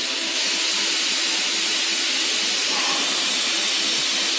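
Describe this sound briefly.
Fadal VMC-15XT CNC mill running a 1/16-inch carbide end mill at 20,000 rpm in a Lyndex 5:1 speed-increaser head, milling a Delrin rod: a loud, steady hiss with a constant hum underneath.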